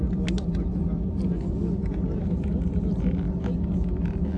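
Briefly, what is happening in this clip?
Jet airliner cabin noise during taxi, heard inside the cabin: a steady engine drone with a constant low hum and an even rumble underneath.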